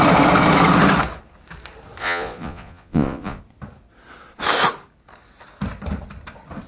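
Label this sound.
power drill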